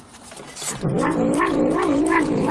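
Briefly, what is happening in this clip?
A domestic cat meowing and yowling in drawn-out, wavering calls.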